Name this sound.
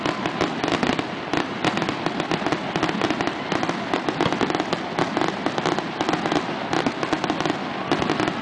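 fireworks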